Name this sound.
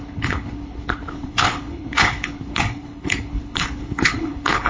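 slime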